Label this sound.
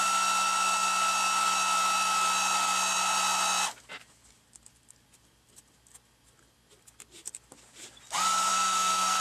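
heat gun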